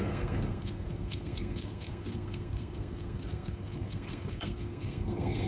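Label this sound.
paintbrush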